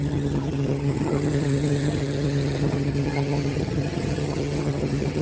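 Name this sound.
jet ski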